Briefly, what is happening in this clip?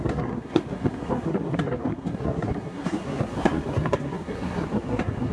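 Heritage railway passenger carriage running along the line, heard from aboard: a steady rumble with wheels clicking and rattling over the track.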